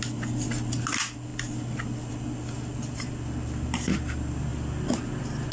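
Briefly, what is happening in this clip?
Hard plastic toy pieces clicking and tapping as they are handled and snapped together into a toy dentist chair.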